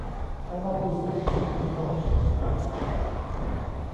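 Footsteps and thuds on a boxing ring's padded canvas, with a heavy thud a little past the middle, while a man's voice talks in the gym.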